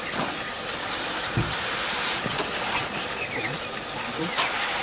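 Steady high-pitched insect chorus, crickets or cicadas, with a short bird chirp right at the start.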